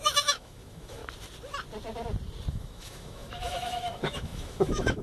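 Newborn goat kids bleating: a loud, high bleat right at the start, shorter calls around two seconds in, and another bleat near four seconds, with rustling in the straw between them.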